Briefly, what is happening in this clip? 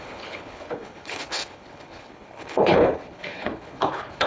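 Wood and tools being handled on a workbench: scattered light clicks and knocks.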